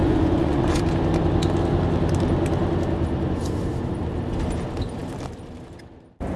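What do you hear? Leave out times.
Loud, steady rumble of a moving vehicle heard from inside the cabin: a low engine drone with road noise.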